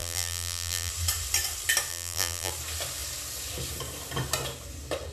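Chopped onion, tomato and peppers sizzling as they are sautéed in a hot metal pot, with a metal spoon scraping and clinking against the pot as they are stirred.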